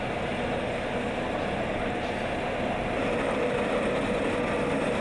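Engines of heavy road-paving machinery, an asphalt paver and a dump truck, running steadily. The noise grows a little louder about halfway through.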